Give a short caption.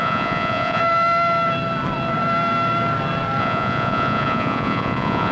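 Siren wailing on one steady high pitch.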